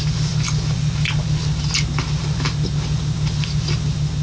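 Close-miked chewing of ripe cantaloupe with the mouth closed: soft, wet mouth clicks every half second or so. A steady low hum runs underneath.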